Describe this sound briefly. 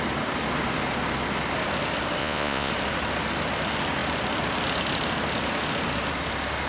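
Street traffic noise and idling engines of the fire trucks and other emergency vehicles at the scene, with a steady low engine hum throughout.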